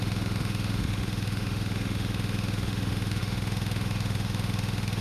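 Small petrol engine of a motorized crop sprayer running steadily at an even speed, then cutting off abruptly near the end.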